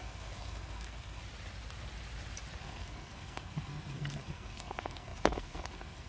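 A crowd of cats eating rice from a metal tray: a steady patter of small wet chewing and lapping clicks, with one sharper click about five seconds in.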